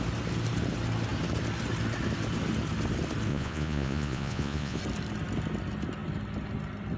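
A miniature railway train running past on the track: a steady rumble of wheels with a low hum and many quick clicks, and wind noise on the microphone.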